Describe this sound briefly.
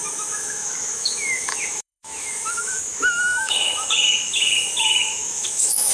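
Birds chirping and calling in short, often rising phrases over a steady high-pitched insect drone.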